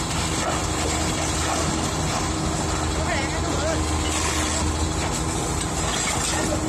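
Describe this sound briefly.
A steady engine hum with a high, even hiss over it, and indistinct voices of people talking.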